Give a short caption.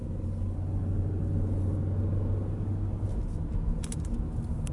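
Car driving, heard from inside the cabin: a steady low engine hum and road rumble.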